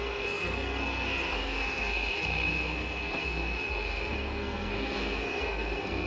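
Airbus A320 taxiing, its jet engines at low thrust giving a steady high whine that drifts slightly lower, over a low rumble.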